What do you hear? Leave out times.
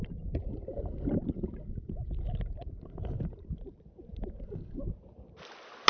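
Water sounds in a shallow rocky stream: first a hiss recorded under the water with about six sharp clicks of stones knocking.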